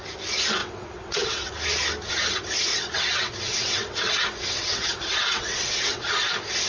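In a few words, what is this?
file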